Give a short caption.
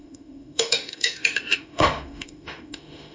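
A spoon scraping and knocking against a bowl as mayonnaise is scooped in: scattered scrapes and clicks in short clusters.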